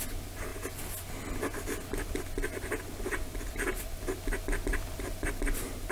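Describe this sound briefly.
A fountain pen's medium steel architect nib writing on Clairefontaine 90 gsm paper.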